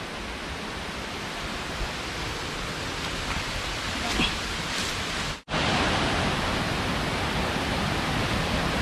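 Steady rushing of a nearby waterfall, an even wash of falling water that grows slightly louder as it is approached. It cuts out for an instant a little past halfway.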